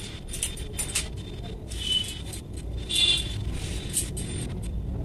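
Hair-cutting scissors snipping through long straight hair in short, sharp clicks, with comb strokes, over a steady low rumble.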